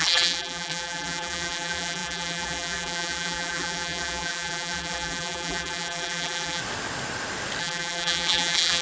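Paper planner stickers being handled: a sharp crinkle and tap just after the start and a few light clicks about eight and a half seconds in. Between them there is only a faint steady hiss with a thin high tone.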